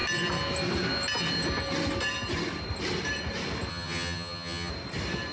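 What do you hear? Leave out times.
Steam train No. 152 pulling slowly past.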